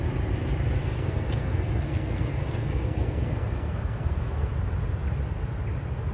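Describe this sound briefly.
Steady low rumbling noise with an even level throughout.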